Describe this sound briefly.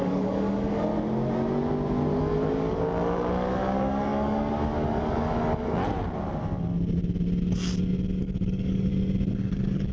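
Sport motorcycle engines running at speed. The pitch holds with sudden jumps, sinks as the bikes slow.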